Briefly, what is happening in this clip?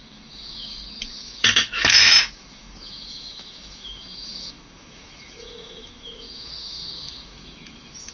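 Sharp metallic clinks of hand tools and small brass parts knocking together as a vintage Miller mini air compressor's valve head is taken apart.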